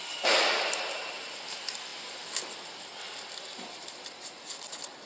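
A short hiss starts suddenly just under half a second in and fades over about a second, followed by a few scattered light clicks and knocks as hands work on a labeling machine's ribbon code printer.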